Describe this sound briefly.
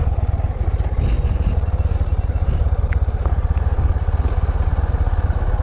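TVS Apache RTR 160 4V motorcycle being ridden, its single-cylinder engine running steadily under a heavy, fluttering low rumble of wind on the microphone.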